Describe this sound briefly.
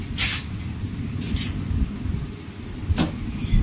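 Kitchenware being handled: a scattered series of short, sharp clinks and knocks of dishes and utensils.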